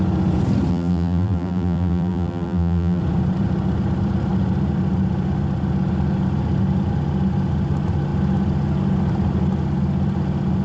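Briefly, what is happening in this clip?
Motorcycle engine running at a steady cruise while riding, its pitch and loudness holding even throughout.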